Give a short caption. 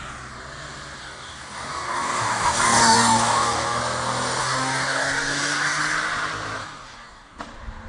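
Historic race cars accelerating hard uphill through a bend, their engine notes rising and dropping with each gear change. Two cars pass.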